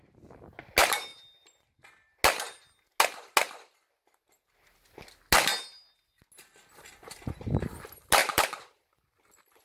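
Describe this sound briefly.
Pistol shots fired during a practical shooting course of fire: about ten sharp cracks, single shots and quick pairs.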